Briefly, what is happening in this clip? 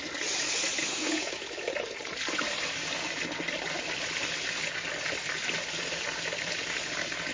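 Water running and splashing in a steady rush.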